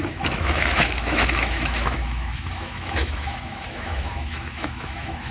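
Plastic bubble wrap and packaging rustling and crinkling as a hand rummages in a cardboard box and lifts out a small product box. Busiest in the first two seconds, then a few scattered light clicks.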